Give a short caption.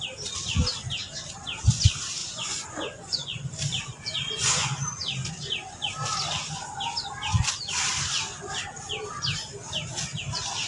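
Small charcoal chunks crushed and crumbled between bare fingers onto a powdery heap, a rapid run of crisp little crunches and gritty crackles. Birds chirp now and then in the background.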